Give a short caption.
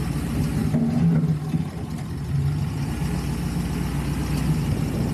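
Lifted 4x4 off-road truck's engine running at low, steady revs as it crawls over a sandy dirt track, heard from under the chassis.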